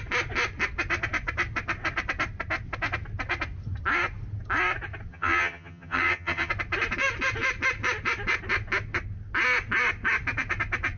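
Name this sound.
duck call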